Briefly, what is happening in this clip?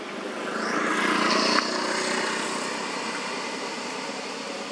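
Steady outdoor background noise.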